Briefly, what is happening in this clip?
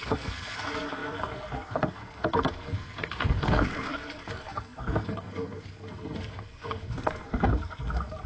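Water slapping and splashing against the hull of a small aqu@muse sailing dinghy under way, with irregular knocks and thuds.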